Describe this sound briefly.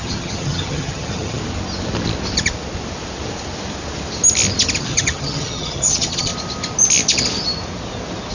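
Hummingbirds giving sharp, high chip notes.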